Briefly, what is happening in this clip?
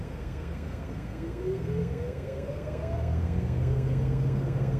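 New Flyer XD60 articulated diesel bus heard from inside the cabin: a steady low engine rumble.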